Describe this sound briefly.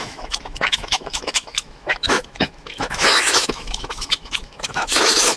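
Close-miked eating sounds: wet chewing and lip-smacking on braised meat, with the meat being torn apart by hand, heard as quick irregular clicks and short noisy bursts.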